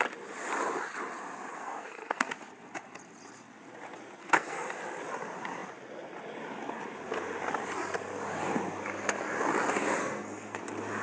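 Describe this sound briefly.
Skateboard wheels rolling and carving across a concrete bowl, a continuous grinding roll that swells and fades as the rider pumps the walls, with occasional sharp clacks of the board on the concrete.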